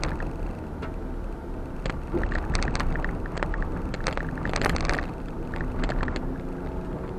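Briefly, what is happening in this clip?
Ford Bronco running steadily at low speed on a dirt trail.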